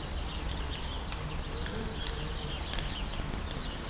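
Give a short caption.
Small birds chirping and twittering: many short, high chirps scattered throughout, over a steady low hum.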